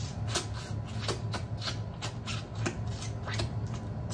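Close-up wet mouth sounds of a man licking and sucking his fingers: irregular sharp lip smacks and sucking clicks, about two a second.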